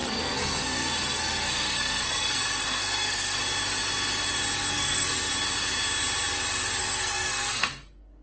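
Cordless drill spinning a router bit to widen a hole in a plastic bottle. It runs at a steady high whine for about eight seconds, then cuts off suddenly near the end.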